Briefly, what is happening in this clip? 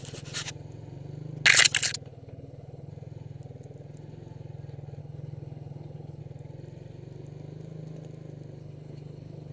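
A small engine runs steadily on the move along a forest trail, under brief bursts of brush and twigs scraping and crackling.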